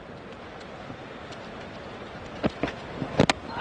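Steady open-air cricket ground ambience from the broadcast, then a cluster of sharp knocks between about two and a half and three and a half seconds in as the ball is bowled and strikes the batsman's pads and the stumps. Crowd noise rises at the very end as the wicket falls.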